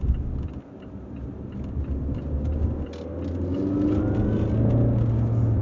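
A Mazda CX-9 SUV driving, with a steady low rumble. About halfway through, its engine note rises in pitch and grows louder, then eases near the end.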